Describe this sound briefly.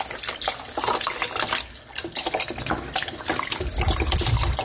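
Vegetable stock poured from a carton into a pot of chunky tomato base, splashing unevenly as it runs in.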